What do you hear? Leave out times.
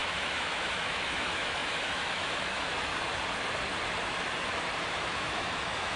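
Steady, even rush of muddy runoff water streaming down a road over landslide mud and stones.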